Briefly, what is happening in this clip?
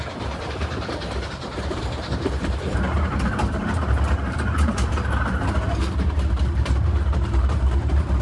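Narrow-gauge steam train running: a steady low rumble.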